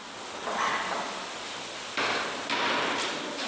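Kitchen work at cooking stations: a steady hiss of food frying in a pan, with two sharp knocks of utensils against cookware about two and two and a half seconds in, the second the loudest, and a lighter one near the end.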